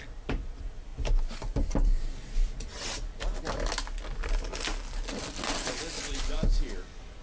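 Knocks and taps of a cardboard trading-card box being set down and handled on a table, then plastic shrink-wrap being torn off and crinkled for about three seconds around the middle.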